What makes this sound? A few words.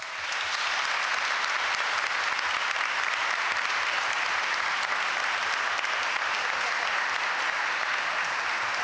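applause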